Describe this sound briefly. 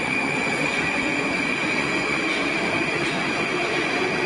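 Moskva-2020 metro train pulling out of a station platform. Its traction motors whine, rising in pitch as it picks up speed over the rumble of the wheels.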